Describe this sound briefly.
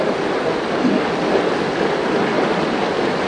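Water rushing down the wooden chute of a water mill as a steady roar.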